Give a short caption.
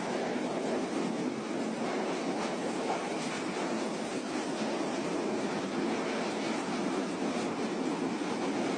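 Cyclone-force wind and driving rain making a steady, loud rush of noise with no let-up.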